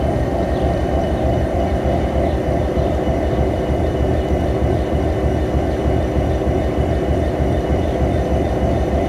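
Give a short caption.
Diesel engine of a Romanian class 65 'Teodora' diesel-electric locomotive, rebuilt with a General Motors engine, running steadily at idle after being started. A deep, evenly pulsing hum.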